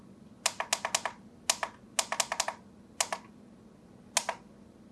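The menu push-buttons on a Neewer F100 field monitor clicking as they are pressed to step through the on-screen settings. The clicks come in quick runs of two to six with short pauses between.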